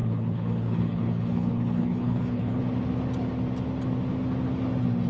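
Diesel engine of a heavily loaded dump truck running steadily under way. Its drone edges up slightly in pitch, then changes abruptly near the end. A few light clicks come in the second half.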